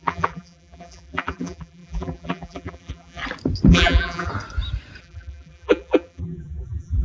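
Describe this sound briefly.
Light taps and clicks of a cat pawing at a tablet screen on a bed.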